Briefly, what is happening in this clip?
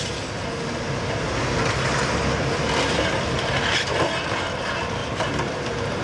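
Hitachi Zaxis 280LCN tracked excavator running under load, its engine and hydraulics giving a steady hum with a constant tone, while its demolition crusher jaw works the concrete rubble in repeated sharp cracks, crunches and clatters.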